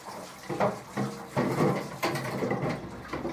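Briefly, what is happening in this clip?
Water running from a tap into a bucket at a sink as the bucket is rinsed out, with irregular splashing and sloshing and occasional knocks of the bucket being handled.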